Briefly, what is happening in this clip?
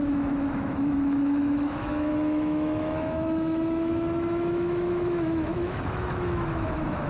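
1000cc sportbike engine at speed on a track lap, its note climbing slowly and dropping several times as the bike is shifted and throttled through corners.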